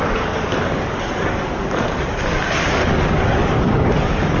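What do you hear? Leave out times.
Wind rushing over a helmet-mounted action camera's microphone as an ice hockey player skates, mixed with skate blades scraping the ice.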